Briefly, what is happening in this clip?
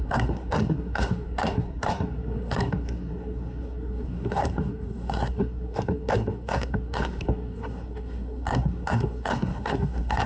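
Garlic cloves chopped with a cleaver on a cutting board: sharp knocks of the blade on the board, coming in quick irregular runs with short pauses between.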